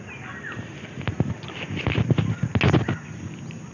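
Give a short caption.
Light knocks of a chicken egg being tapped against a concrete hollow block to crack its shell.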